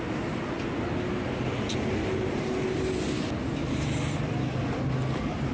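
Steady motor-vehicle noise: an engine running with road and traffic noise, without a break.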